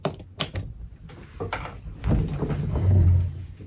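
Handling noise of a tarot deck and its guidebook being moved on a cloth-covered table. A few light clicks and taps come in the first two seconds, then a longer, louder rustle in the second half.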